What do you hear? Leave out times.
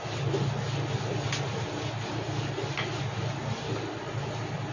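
Rolling pin rolling naan dough back and forth on a floured wooden board: a soft, steady rubbing.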